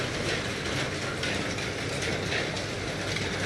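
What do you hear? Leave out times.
Aquarium aeration: air bubbling up through the water and breaking at the surface in many irregular small pops and clicks, over a steady low hum.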